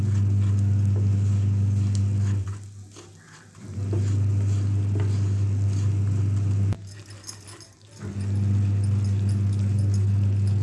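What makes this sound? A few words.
hum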